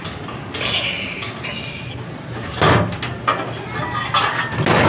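Tin snips cutting a thin galvanized steel channel: a few short, sharp snips of metal, the two loudest about three seconds in and near the end.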